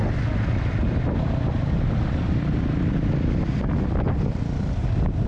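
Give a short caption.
Steady wind rumble on the microphone from riding, with a vehicle running underneath.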